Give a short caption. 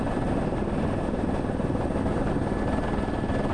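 Helicopter in flight, heard from inside its cabin with the door open: steady rotor and engine noise mixed with rushing air, and a steady high whine over it.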